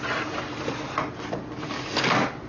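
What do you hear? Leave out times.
Plastic paper tray of an HP Envy 6155e printer being handled: light clicks and rubbing as the paper-width guide is slid against a stack of paper.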